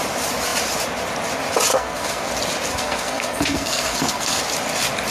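Packing being handled: a few short knocks and rustles as a plastic-wrapped voltage stabilizer is lifted out of its foam packing and set down on its cardboard box, the sharpest knock about one and a half seconds in, over a steady background hiss.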